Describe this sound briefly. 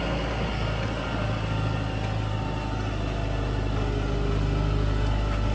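JCB backhoe loader's diesel engine running steadily as the machine drives along a dirt track.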